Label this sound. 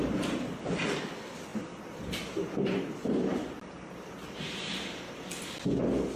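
handling noise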